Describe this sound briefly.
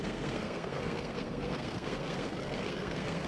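Steady rush of wind on the microphone, mixed with engine and road noise from a motorcycle riding at speed.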